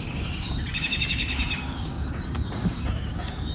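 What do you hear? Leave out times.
Several wild songbirds singing and chirping at once.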